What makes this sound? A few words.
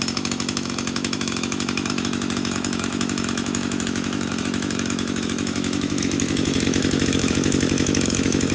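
string trimmer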